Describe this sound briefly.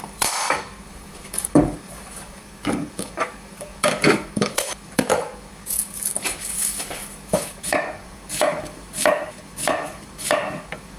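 Kitchen prep sounds.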